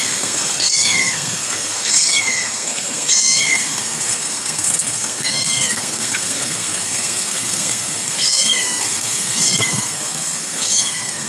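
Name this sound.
cat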